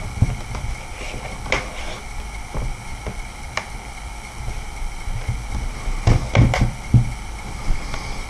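Sharp plastic clicks and taps from a ThinkPad laptop's screen lid being handled and pressed, with a quick run of three or four clicks about six and a half seconds in, over a low steady hum.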